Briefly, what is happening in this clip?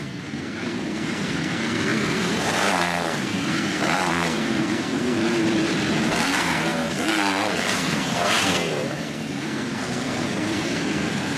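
Several motocross dirt bikes racing, engines revving up and down as they pass close by one after another, over the steady sound of more bikes running around the track.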